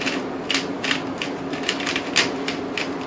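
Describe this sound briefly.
Plastic 3x3 speed cube being turned quickly by hand, runs of rapid clicking and clacking as each layer snaps round during an OLL algorithm, with short pauses between runs.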